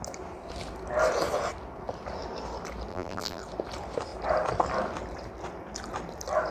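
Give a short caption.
Eating sounds close to the microphone: chewing and smacking with the mouth open, with irregular clicks and squishes from fingers mixing rice and dal on a plate.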